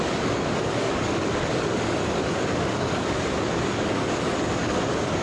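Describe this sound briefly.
River water rushing over rapids: a steady, even rush of noise.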